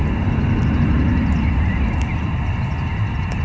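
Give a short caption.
Outdoor background noise: a steady low rumble, with a few faint, sharp ticks scattered through it.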